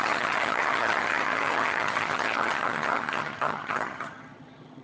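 Conference audience applauding: dense clapping that thins out and stops about four seconds in.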